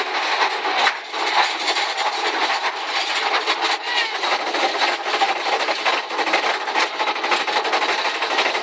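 Roller-coaster mine train climbing a lift hill: a steady, rapid clacking rattle of the lift chain under the cars.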